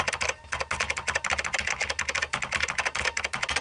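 Rapid typing on a computer keyboard: a dense run of key clicks with a brief pause about half a second in.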